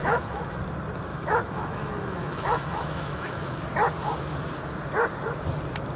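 A dog barking faintly: five short single barks at even spacing, about one every second and a quarter, over a low steady hum.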